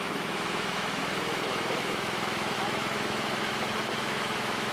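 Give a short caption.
An engine running steadily with a low hum, under the hiss of water spraying and splashing from pipes.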